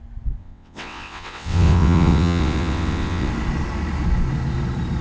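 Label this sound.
truck engine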